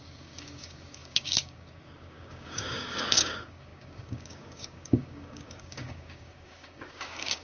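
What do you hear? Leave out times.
Australian 20-cent coins clicking against each other as they are handled and set down one at a time.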